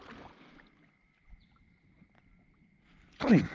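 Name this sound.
kayak paddle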